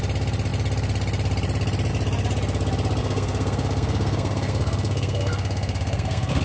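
Motorized outrigger boat's inboard engine running steadily under way, a loud, even low hum with a fast regular pulse.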